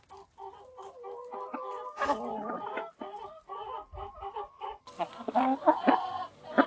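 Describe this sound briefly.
A flock of hens clucking over one another in short, overlapping calls, with sharp taps of beaks pecking at a corn cob on the ground.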